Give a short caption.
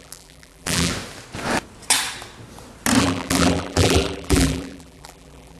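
Clear protective plastic film being peeled off a laser cutter's glossy lid.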